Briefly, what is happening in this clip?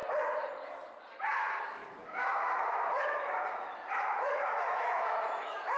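Dog barking and yipping almost without pause, in quick repeated calls.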